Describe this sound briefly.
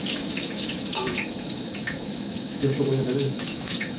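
Green chillies sizzling steadily in hot oil in an aluminium pot, with a few light clicks of a wire skimmer.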